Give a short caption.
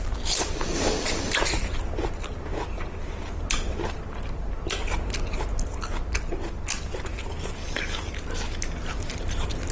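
Close-miked biting and chewing of crisp Fuji apple slices: sharp juicy crunches.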